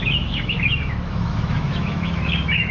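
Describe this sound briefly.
Caged red-whiskered bulbuls singing in quick, repeated chirping phrases.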